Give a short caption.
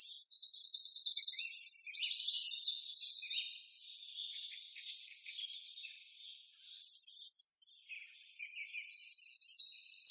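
A chorus of small birds chirping and trilling, high-pitched, with fast rattling trills among varied short calls that keep overlapping and swelling and fading.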